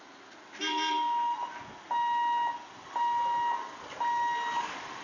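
Electric warning hooter at a railway level crossing, sounding a steady high beep about once a second as the boom barriers lift, starting about half a second in. A lower horn note joins the first beep.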